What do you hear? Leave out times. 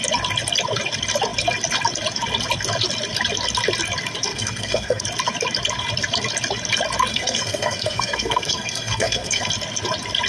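Aquarium water trickling and splashing steadily, with many small drips and plinks and no change in pace.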